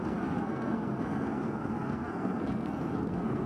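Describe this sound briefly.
Steady rushing wind and road noise picked up by a Cycliq Fly 12 camera mounted on a bicycle riding along a road, unchanging throughout.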